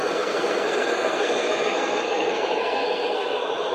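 Dapol Class 52 'Western' model diesel locomotive running by, its ESU sound decoder playing the SWD recording of the Western's twin Maybach diesel engines through an EM1 speaker, together with the scraping rattle of the model running on the track as it passes closest.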